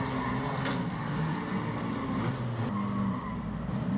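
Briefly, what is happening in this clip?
Engines of several pre-1980 banger racing cars running and revving over and over, pitch rising and falling, with tyres spinning and skidding on the dirt track.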